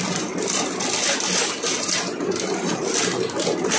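Scissors snipping through a plastic mailer bag, with the plastic crinkling: short, quick cuts, about three a second.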